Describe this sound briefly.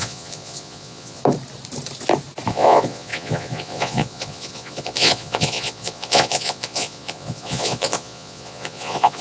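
Close handling noise of a leather handbag strap and its metal hardware: rustling and rubbing of leather, with scattered sharp clicks and rattles from the metal buckle, clasps and chain.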